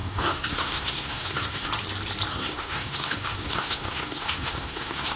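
Thick butter chicken gravy simmering in a pan, its bubbles popping in a faint, steady crackle. There is a short knock right at the start, as the pan's lid goes on.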